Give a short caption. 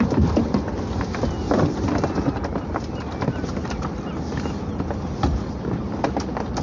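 Irregular knocks, taps and clatter of fishing gear and catch being handled in a small open boat.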